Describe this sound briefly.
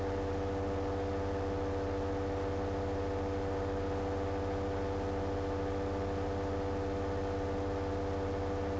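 Chinook ultralight's HKS 700E two-cylinder four-stroke engine running loud and steady at constant cruise power in flight, heard from inside the cockpit, with no change in pitch.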